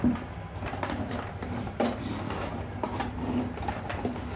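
Black sleeved power-supply cables and their plastic connectors rustling and bumping as they are handled and shifted on a table, with a couple of sharper knocks, about a quarter second in and again at two seconds.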